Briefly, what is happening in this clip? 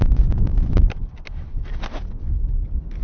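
Snow being pushed off a beehive's cover board and the board lifted away: scattered knocks and scrapes.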